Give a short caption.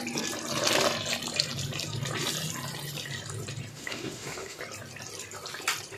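Chicken curry gravy simmering in a pot while it is stirred with a wooden spatula, the spatula scraping the pot in irregular strokes.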